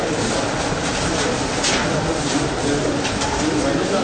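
A bird cooing over the indistinct murmur of a crowd of people talking.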